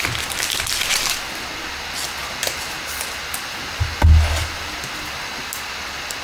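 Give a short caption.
Trading cards being handled and set down.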